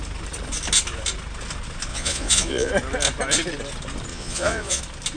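A vehicle driving over a rough, rocky dirt track: a steady low engine and road rumble with frequent sharp rattles and knocks from the body jolting over stones.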